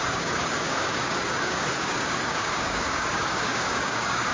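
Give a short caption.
Heavy rain mixed with hail falling on metal roofs: a dense, steady hiss that never lets up.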